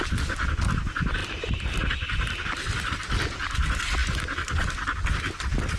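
Steady heavy panting during a brisk walk, over quick, irregular footfalls and bumps on a dirt trail.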